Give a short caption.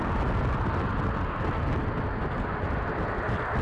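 Wind buffeting the microphone and road and traffic noise while riding an e-bike, a loud, dense, steady rumble heaviest in the low end.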